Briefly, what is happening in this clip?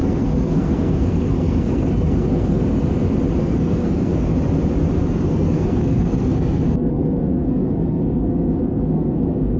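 Steady drone of an Airbus A320-232's IAE V2500 engines and airflow, heard from inside the passenger cabin. Its hiss changes abruptly a few times along the way.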